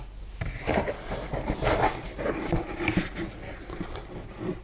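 Cardboard shipping box handled and its flaps opened: rustling and scraping of cardboard with a few sharp knocks, the loudest about two and a half seconds in.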